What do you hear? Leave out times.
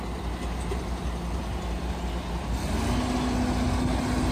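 Komatsu PC450LC hydraulic excavator's diesel engine running under load while it dumps broken rock into a steel dump-truck bed.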